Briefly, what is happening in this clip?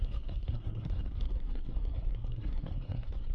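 Classic motorcycle's engine running on the move, a steady rumble.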